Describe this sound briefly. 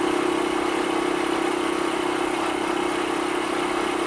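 Honda Super Cub 50's air-cooled 49 cc four-stroke single-cylinder engine and exhaust under way.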